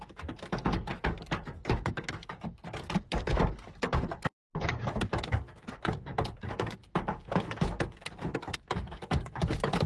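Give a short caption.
Hailstones pelting a car's roof and windshield, heard from inside the cabin: a loud, dense, unbroken clatter of sharp knocks.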